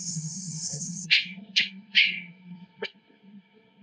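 An infant long-tailed macaque gives three short, shrill squeals that fall in pitch, about half a second apart, followed by a sharp click. Before them a steady high insect drone runs and cuts off suddenly about a second in.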